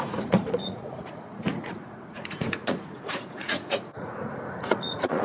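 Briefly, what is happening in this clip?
A run of clicks and knocks as the car's fuel cap is taken off and a gas pump nozzle is put into the filler neck.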